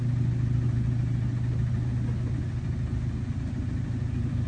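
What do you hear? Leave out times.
Steady low hum of a running motor, with a few faint ticks.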